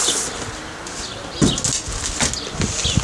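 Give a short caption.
A cardboard box being opened and unpacked by hand.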